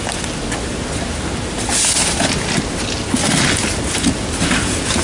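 Scattered light clicks and rustles, then a thump about three seconds in as a cardboard box is pushed into a small plane's baggage door.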